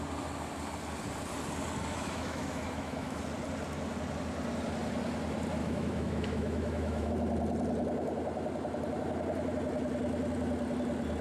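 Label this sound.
car engine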